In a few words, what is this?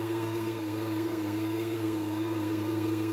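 blender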